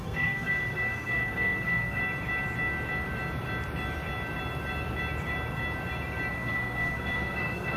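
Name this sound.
train horn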